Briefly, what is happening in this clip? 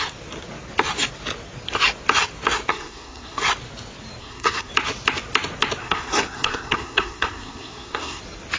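Kitchen knife chopping peeled aloe vera gel into cubes on a wooden cutting board.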